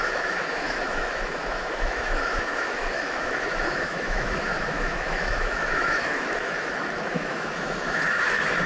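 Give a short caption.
Creek water running steadily, with a few faint ticks.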